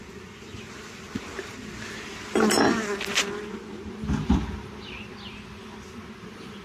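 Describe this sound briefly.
Honeybees buzzing over an open nuc box, a steady low hum. A few sharp knocks and scrapes break through as the wooden frames are pried and worked loose with a hive tool.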